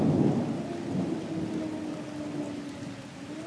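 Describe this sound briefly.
Air raid siren holding a steady tone over steady rain.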